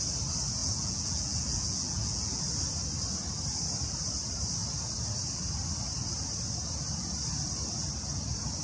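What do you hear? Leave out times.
Steady, high-pitched chorus of insects that holds unchanged throughout, over a low rumble underneath.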